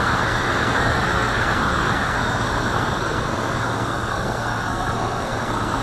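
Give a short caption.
Airflow rushing over a camera mounted on a small aircraft in flight, over a steady low drone from the aircraft's motor.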